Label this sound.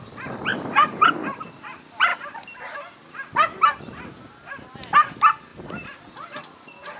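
dog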